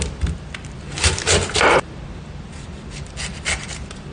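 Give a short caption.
A chef's knife cutting a half red cabbage on a wooden chopping board.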